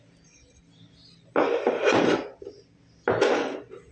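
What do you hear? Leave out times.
Wooden sticks and wooden base blocks being handled and fitted together on a hard tabletop: several short scraping and rubbing noises with a few knocks, separated by quiet gaps.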